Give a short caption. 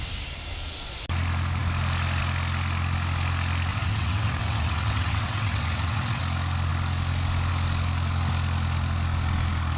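A large engine running steadily with a deep, even hum.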